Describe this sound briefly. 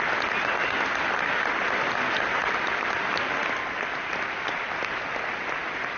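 Audience applauding at length to welcome a speaker.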